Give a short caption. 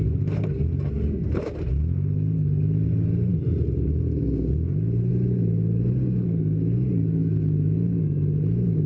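Demolition derby car's engine, heard from right over its open engine bay, revving up and dropping back again and again as the car is driven hard around the arena.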